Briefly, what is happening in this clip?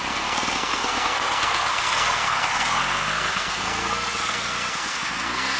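1969 Sno Jet snowmobile's two-stroke engine running as the machine approaches, growing steadily louder, with the engine pitch rising and falling as it is revved.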